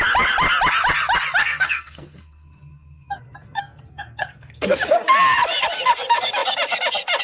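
A man laughing hard in rapid ha-ha bursts. It dies down to a few quieter giggles about one and a half seconds in and breaks out loudly again around four and a half seconds in.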